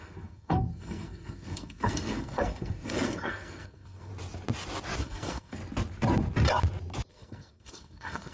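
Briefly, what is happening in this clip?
Engine sump (oil pan) being worked free and lowered by hand from the engine: scattered metal clunks and scrapes as it is handled.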